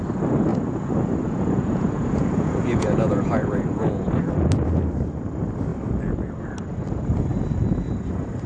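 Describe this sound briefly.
Wind rumbling on the microphone over the distant drone of the FlightLineRC F7F-3 Tigercat's twin electric motors and propellers in flight, with voices now and then.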